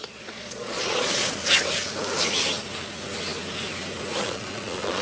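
Hands rubbing and massaging an oiled bare back, an irregular rough rubbing noise with a few brief louder scrapes. A faint steady low hum runs underneath.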